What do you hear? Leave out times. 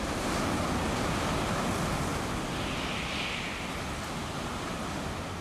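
N700-series Shinkansen passing through a station at very high speed without stopping.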